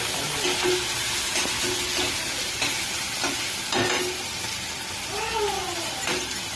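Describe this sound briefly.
Chopped onions, green chillies and curry leaves sizzling in hot oil in a steel kadai, a steady hiss, while a metal spatula stirs and scrapes the pan with scattered sharp clinks.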